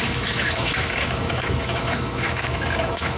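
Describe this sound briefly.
A few faint handling clicks.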